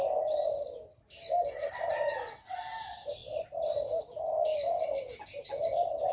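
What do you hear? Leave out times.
Many doves cooing almost without pause, their low coos repeating and overlapping, with short high chirps of small birds over them.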